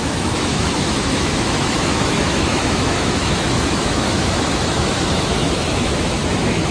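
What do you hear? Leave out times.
Steady, unbroken rush of water from Kegon Falls, a tall waterfall.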